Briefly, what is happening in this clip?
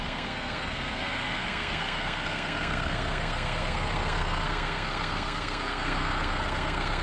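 2015 Isuzu NPR HD's four-cylinder turbo-diesel engine idling steadily, with the cab tilted forward so the engine is uncovered.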